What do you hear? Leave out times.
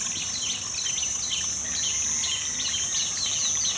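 Outdoor garden ambience.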